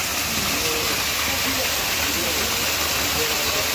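Water pouring steadily down an artificial rock waterfall, a constant, even rush of falling and splashing water.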